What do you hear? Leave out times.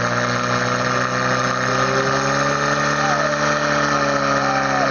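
Portable fire pump's engine running hard at high revs while pumping water to the hose lines.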